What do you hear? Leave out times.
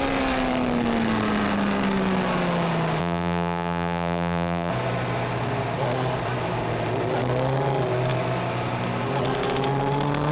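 Suzuki GSX-R1000 K1 inline-four engine heard onboard at track speed over a steady rush of wind.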